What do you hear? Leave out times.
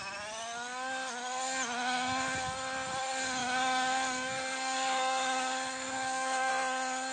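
Husqvarna 128R brushcutter's small two-stroke petrol engine running at high revs while cutting.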